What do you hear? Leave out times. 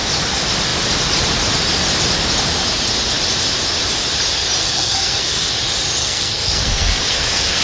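Outdoor rural ambience: a steady high-pitched hiss with scattered small bird chirps.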